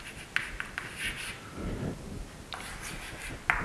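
Chalk writing on a chalkboard: faint scratching, with a few sharp taps as the chalk strikes the board.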